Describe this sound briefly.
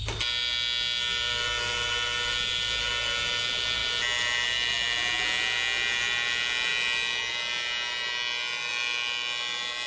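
AC TIG welding arc on 14-gauge aluminium from a Miller Multimatic 220 AC/DC set for 105 amps.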